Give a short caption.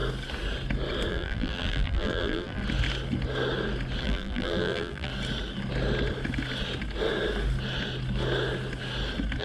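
Mountain bike ride noise on a narrow dirt trail: steady low rumble of tyres and wind on a handlebar-mounted camera, with the rider's heavy breathing in a regular rhythm.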